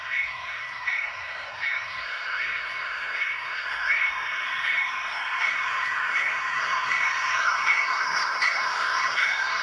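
HO-scale model SD60's ESU LokSound decoder playing diesel locomotive sounds as the train pulls away: a bell ringing about once every three-quarters of a second over the running engine, with a whine that rises slowly in pitch.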